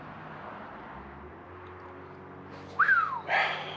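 A single short whistle about three seconds in, rising briefly and then falling in pitch, followed by a short breathy rush, over steady room noise with a low hum.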